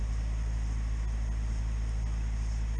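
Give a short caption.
Drain-jetting machine's engine and pump running at a steady low drone.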